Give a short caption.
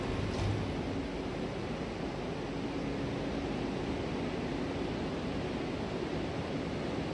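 Steady rumble of an electric commuter train pulling slowly into the platform.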